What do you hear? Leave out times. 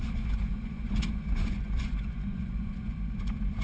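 A vehicle's engine and tyre rumble heard from inside the cab while driving uphill on a mountain road, steady and low, with a few short knocks or rattles now and then.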